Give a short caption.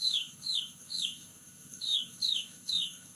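A bird chirping.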